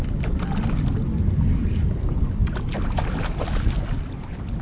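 Low wind rumble on the microphone over water lapping at the hull of a small fishing boat.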